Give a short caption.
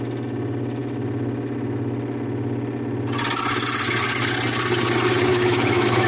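Scroll saw running, first free with a steady hum.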